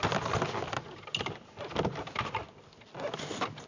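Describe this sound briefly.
Plastic electrical connectors and wiring harness in a car door being handled and plugged back in: irregular rustling and knocking of wires and plastic, with a few sharp clicks as connectors latch.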